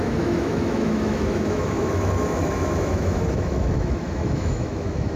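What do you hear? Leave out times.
JR 115-series electric multiple unit pulling into a platform and braking.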